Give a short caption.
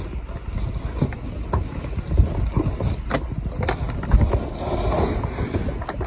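Rumbling handling and wind noise on a hand-held phone microphone carried through a boulder scramble.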